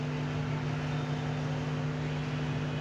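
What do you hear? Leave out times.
Hot air rework station blowing steadily, a constant hum with a rush of air, as its nozzle heats a phone board's IC to reflow the solder balls underneath.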